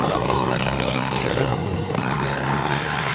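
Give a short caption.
Dirt-bike engines on a motocross track, revving up and falling away again and again as the riders accelerate, shift gears and back off. At times two engines overlap at different pitches.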